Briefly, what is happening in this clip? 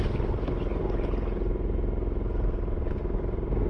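A fishing boat's engine runs with a steady drone.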